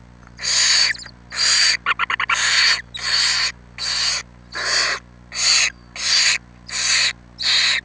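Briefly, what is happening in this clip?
Barn owl chicks giving hissing, rasping food-begging calls.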